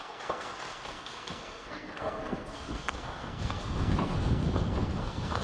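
Movement noise from a head-mounted camera on a moving airsoft player: footsteps and gear rubbing, with scattered light clicks and a heavy low rumble building in the second half.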